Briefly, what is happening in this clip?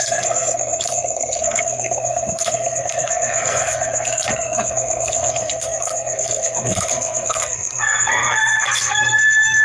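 A rooster crowing over the steady chirping of crickets.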